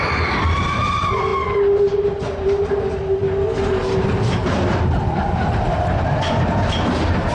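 Matterhorn Bobsleds sled rolling fast along its tubular steel coaster track: a steady rumble with rapid clattering from the wheels. Riders' screams trail off in the first couple of seconds, and a steady held tone sounds for a few seconds after that.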